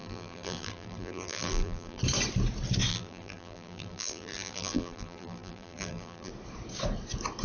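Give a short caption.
Scissors snipping through flat basket reed stakes, and the reed creaking and cracking as stakes are bent over and tucked: a scattered run of sharp clicks and snaps.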